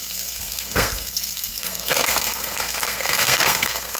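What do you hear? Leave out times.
Ground meat and shredded cabbage sizzling steadily in a frying pan on a gas stove.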